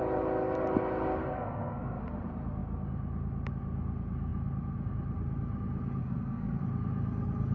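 Canadian Pacific freight train led by GE ES44AC diesel locomotives approaching, its air horn sounding a long chord that stops about one and a half seconds in. The low locomotive rumble grows louder as it nears, and the horn sounds again near the end.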